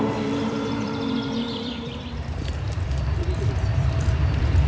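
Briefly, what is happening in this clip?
Road traffic passing.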